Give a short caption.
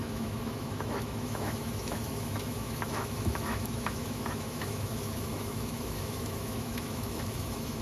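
Home cooking sounds: scattered light clicks and taps of utensils and food over a steady low hum, with some sizzling.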